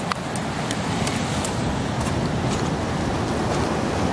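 Steady rushing noise of ocean surf breaking on the rocks, mixed with wind, with a few light clicks near the start.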